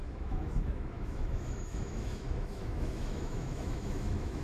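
MTR M-Train metro train running on the Tseung Kwan O line, heard from on board: a steady low rumble of wheels on track, with a brief faint high whine about two seconds in.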